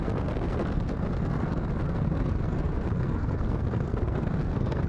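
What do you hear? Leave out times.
Chopper motorcycle running steadily at cruising speed, with wind noise on the microphone.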